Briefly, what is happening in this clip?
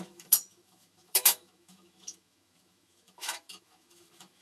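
Irregular metal knocks and clanks, some with a short ring, from a small anvil and a socket ratchet being handled on a steel workbench while the anvil's fixing nut is undone.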